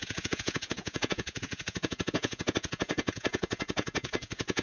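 Wooden pestle pounding chilies and garlic in a mortar for Thai salad, a fast, steady run of knocks.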